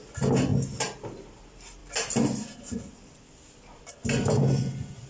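A silicone pastry brush dipping into a metal bowl of melted ghee and brushing it over an aluminium baking pan: a few brief scrapes and knocks of brush, bowl and pan, about two seconds apart.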